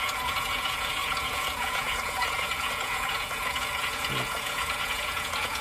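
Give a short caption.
Water softener running its flush cycle: a continuous rush of water.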